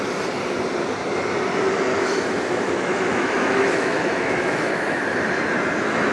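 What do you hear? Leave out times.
Commercial carpet-cleaning vacuum machine running steadily, its motor a loud hiss with a whine that wavers slightly in pitch as the wand is worked over the carpet.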